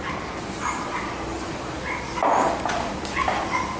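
A dog barks once, loud and sharp, a little past halfway through.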